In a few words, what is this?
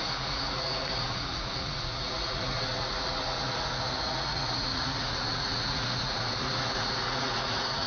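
hexacopter drone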